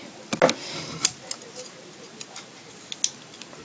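Scissors snipping fishing line: one sharp click about half a second in and a second about a second in, then a few faint ticks.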